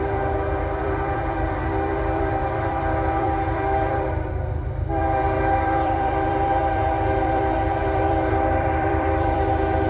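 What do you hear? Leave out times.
Approaching diesel locomotive sounding its multi-tone air horn in long blasts with one short blast, in the long-long-short-long pattern of a grade-crossing warning, over the low rumble of the train.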